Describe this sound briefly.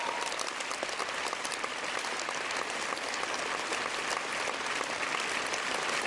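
Concert audience applauding steadily.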